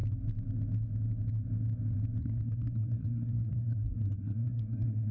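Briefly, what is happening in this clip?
Car driving, heard from inside the cabin as a steady low rumble of engine and road noise, muffled by the GoPro's sealed waterproof housing.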